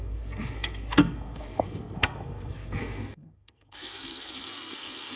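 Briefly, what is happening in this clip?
Ratcheting spanner clicking on a bolt.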